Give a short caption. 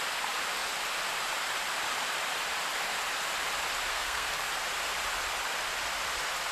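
Steady rush of water running off a beaver dam into the stream channel below.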